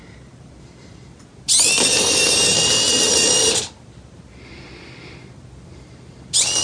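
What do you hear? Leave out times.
Small electric gear motors of a LEGO Technic robot car whirring in bursts, with a steady high whine.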